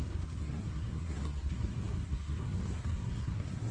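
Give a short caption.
Can-Am ATV engine running under load and revving.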